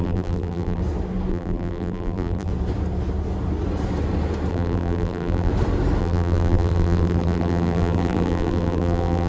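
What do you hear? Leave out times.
Hino Profia semi-trailer tractor's diesel engine running under way, heard from inside the cab with road and tyre noise; its pitch rises and falls a little.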